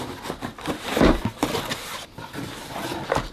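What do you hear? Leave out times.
Cardboard boxes being opened by hand: flaps pulled back and folded, and an inner carton lifted out and opened. Cardboard rubbing and scraping, with scattered sharp knocks against a wooden table top.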